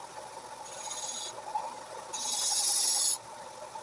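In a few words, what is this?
blade filing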